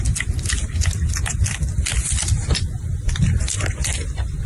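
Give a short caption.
Piglet in grass making faint, irregular crunchy clicks and rustles.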